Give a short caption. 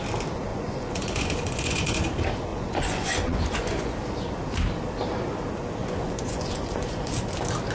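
Knife cutting and scraping along a herring fillet on a wooden cutting board: a run of short scratchy strokes and light taps.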